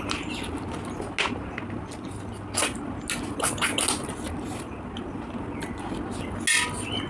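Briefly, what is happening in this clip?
Eating fried river snails by hand: sharp sucking clicks as snails are sucked from their shells.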